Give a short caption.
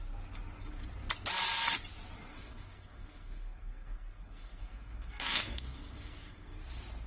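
Electric precision screwdriver driving small screws into a phone's frame, its small motor running with a steady low hum.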